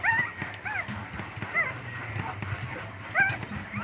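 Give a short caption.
Litter of very young puppies whimpering: many short, high, arching cries one after another.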